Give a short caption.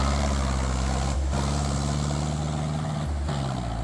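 Zetor 7745 tractor's four-cylinder diesel engine running under load as the tractor churns through deep mud, holding a steady pitch.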